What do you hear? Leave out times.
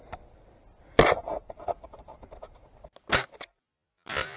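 Dry brush rubbing and snapping against a head-mounted camera as the wearer pushes into the branches: scraping and crackling with a few sharp knocks.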